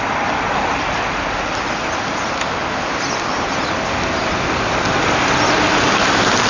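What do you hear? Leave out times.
A car driving, heard from inside.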